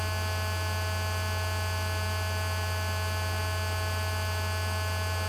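Steady electrical mains hum, low and unchanging, with a thin layer of faint steady higher tones over it.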